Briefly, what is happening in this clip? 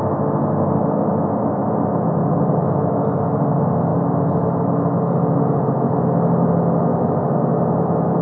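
Large gong on a stand sounding in a continuous, sustained wash of many overlapping tones, with no separate strikes standing out.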